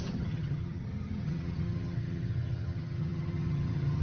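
Honda Civic FN2 Type R's 2.0-litre four-cylinder engine catching on a start, its revs flaring and then dropping to a steady idle about one and a half seconds in.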